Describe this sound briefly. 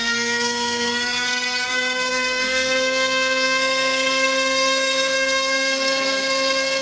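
Small brushless motor spinning an HQ 5x3 mini-quad propeller on a thrust stand.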